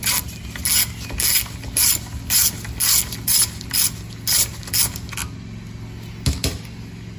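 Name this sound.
ratchet wrench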